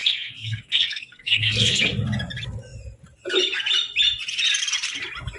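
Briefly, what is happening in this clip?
A flock of budgerigars chirping and chattering, many birds at once in a dense, busy chorus.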